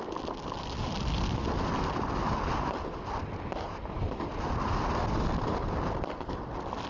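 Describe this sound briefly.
New Year fireworks salvos going off across the city in repeated pops and cracks, over the steady rolling noise of fat-bike tyres on packed snow and ice.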